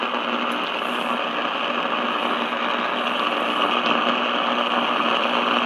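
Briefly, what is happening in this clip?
Static hiss from a Realistic DX-302 shortwave receiver's speaker, steady.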